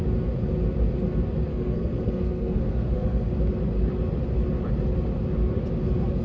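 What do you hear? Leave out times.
Cabin noise of an Airbus A320-family jet taxiing.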